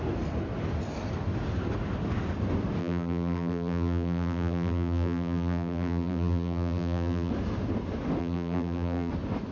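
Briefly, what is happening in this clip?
Freight train boxcars and gondolas rolling past close by: a steady rumble of steel wheels on the rails, with a running clatter of clicks and knocks from the wheels and cars.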